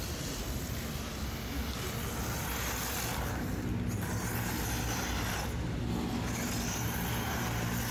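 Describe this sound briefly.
A 1:12 scale four-wheel-drive electric RC buggy driving over paving stones.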